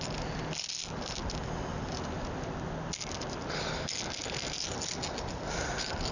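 Metal treble hooks and split rings of a popper lure rattling and clicking in short bursts as a hooked smallmouth bass, held up by the lure, shakes and thrashes; the bursts come about a second in and again around four to five seconds.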